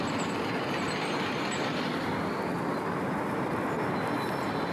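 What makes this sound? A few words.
train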